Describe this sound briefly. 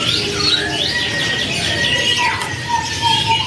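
A crowd of caged canaries chirping and calling at once: many short overlapping rising and falling chirps and whistles.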